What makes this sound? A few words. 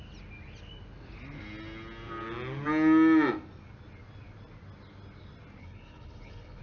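cow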